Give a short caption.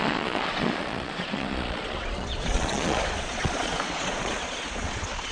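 Small waves lapping and washing on a sandy shoreline, with wind buffeting the microphone.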